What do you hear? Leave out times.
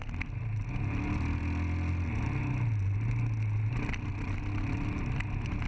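Dirt bike engine running under throttle on a rough trail, revving up and dropping back again and again.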